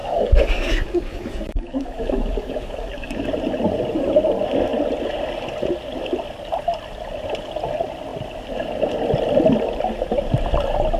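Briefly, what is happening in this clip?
Water gurgling and splashing, with faint voices.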